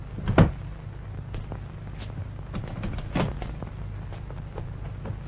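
A door shutting with a sharp knock about half a second in. Then light taps and clicks of footsteps crossing a small room, bunched around two and a half to three and a half seconds in. A steady low hum runs underneath.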